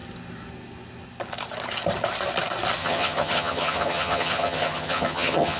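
Wire whisk stirring thick chocolate brownie batter in a stainless steel bowl: a quick, steady scraping that starts about a second in, with the wires knocking against the bowl twice.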